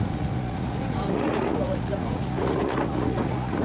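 Tour boat's engine running with a steady low hum, and people's voices talking over it from about a second in.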